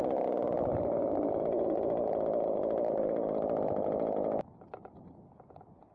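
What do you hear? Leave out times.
Chainsaw engine running steadily at constant speed.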